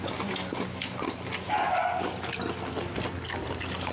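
Wet, smacking mouth noises and chewing from eating rice by hand up close, a rapid scatter of short clicks, with a short whine-like tone about two seconds in.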